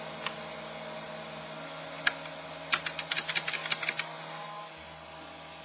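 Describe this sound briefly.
Keys struck on the Findex microcomputer's keyboard.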